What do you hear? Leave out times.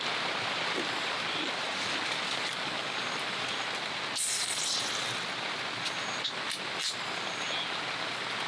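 Steady heavy rain pattering on a tent shelter.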